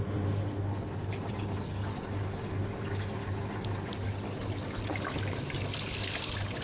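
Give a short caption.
Whirlpool front-loading washing machine filling with water for its first rinse: water starts rushing into the drum suddenly, over a steady low hum.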